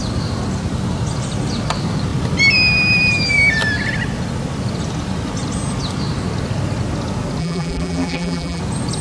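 Steady low outdoor background noise by a pond, with one bird's whistled call about two and a half seconds in, held for about a second and a half and dropping in pitch at the end. Faint high chirps come and go.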